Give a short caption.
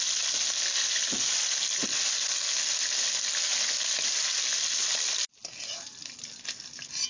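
Food pieces frying in hot oil in a steel wok, a steady sizzle, with a metal spatula stirring and clicking against the pan now and then.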